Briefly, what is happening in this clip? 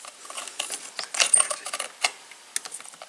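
Irregular light clicks and taps from handling a pen-style non-contact voltage tester against the plastic and metal plate of an old timer wall switch.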